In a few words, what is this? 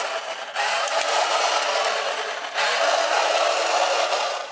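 toy scooter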